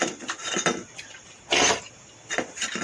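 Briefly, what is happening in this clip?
Eating sounds from people eating pakhala (soaked rice) by hand from steel bowls: wet mouth smacks and chewing, with fingers scraping and tapping the steel bowls.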